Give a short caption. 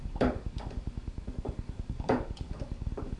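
Battery spot welder firing onto the terminals of 18650 lithium cells.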